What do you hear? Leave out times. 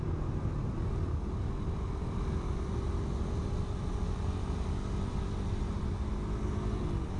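Suzuki Satria F150 Fi's single-cylinder four-stroke engine running under way, its note rising slowly and dipping briefly a few times as the throttle changes, with wind rushing on the microphone.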